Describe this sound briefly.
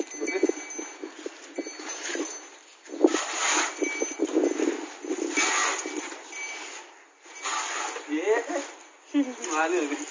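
Scraping and scuffling in loose, dry dirt in irregular bursts, as a stick-like hand tool is worked through the soil, with a few short knocks.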